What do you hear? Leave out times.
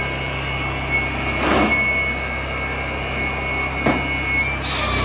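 Hartnett 13 HP petrol log saw running steadily, its 700 mm circular blade giving a high whine. The blade cuts through logs several times, each cut a short, loud burst of noise, with the whine dipping under load.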